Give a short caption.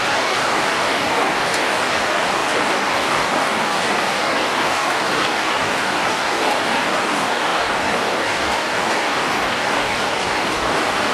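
Heavy rain falling steadily as an even hiss, with a few sharp ticks now and then.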